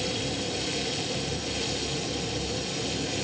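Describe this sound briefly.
LightWELD handheld laser welder running a weld along a stainless steel T-joint.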